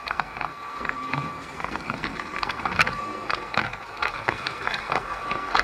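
LEGO train running along plastic track: a steady electric motor whine under a rapid, irregular clicking and clattering of the wheels on the track.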